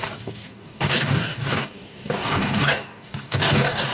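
Wet cement mortar being scraped and worked over brickwork, in about four separate strokes.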